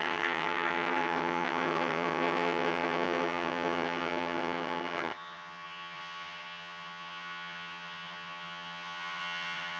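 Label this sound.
tractor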